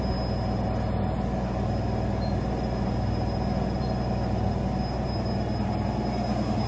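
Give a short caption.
Front-loading washing machines on a fast spin: a steady motor hum and whine over the drum's low pulsing rumble.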